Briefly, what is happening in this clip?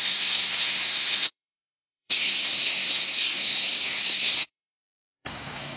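Food sizzling as it fries in hot oil, a steady crackling hiss. It comes in four cut-together stretches, each broken off by a short moment of silence, and the last stretch is quieter.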